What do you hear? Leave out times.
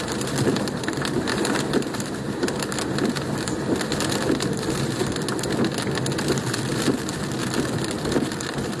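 Heavy rain drumming on a car's roof and windshield, heard from inside the cabin as a dense, constant patter of drops.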